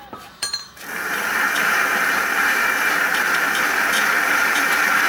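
Mountain bike drivetrain spun by hand through its newly installed square-taper single-chainring crankset. A few clicks as the crank is grabbed, then about a second in a loud, steady mechanical whir of the chain running over the chainring and rear sprockets, which cuts off suddenly at the end.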